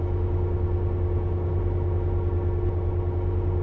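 Steady low machinery hum with a held higher tone over it, running evenly without breaks.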